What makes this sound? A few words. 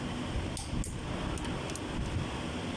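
torque wrench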